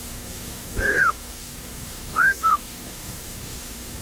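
A sled dog whining: one short rise-and-fall whine about a second in, then two shorter ones in quick succession a little past halfway.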